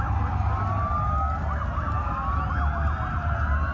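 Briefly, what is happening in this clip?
Several emergency-vehicle sirens sounding at once, overlapping slow rising-and-falling wails and quick warbling yelps, over a steady low engine rumble.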